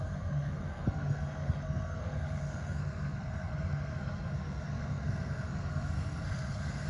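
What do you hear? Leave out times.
New Holland CR10.90 combine harvester running under load while harvesting wheat: a steady deep engine drone with a constant high whine from the machine.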